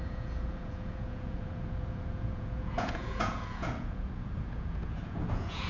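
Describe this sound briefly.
Haas VF-4 CNC mill.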